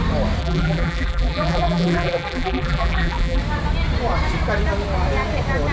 復興公園, 台北市北投區 - SoundMap 20121124-2